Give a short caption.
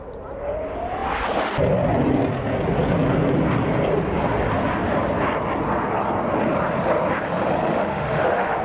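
Dassault Mirage 2000 fighter jets flying a display, their jet engines loud and rumbling overhead.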